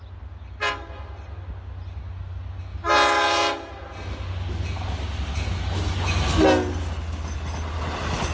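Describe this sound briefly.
Long Island Rail Road express train passing through a station at speed.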